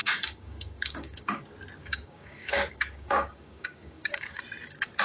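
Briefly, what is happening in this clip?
Irregular clicks and light knocks of hard plastic toy train parts being handled, moved and set down on a tabletop.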